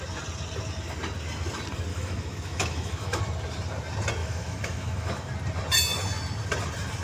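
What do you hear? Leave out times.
Freight train cars rolling past.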